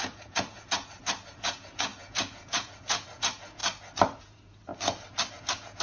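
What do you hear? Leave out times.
Kitchen knife chopping coriander leaves on a wooden chopping board.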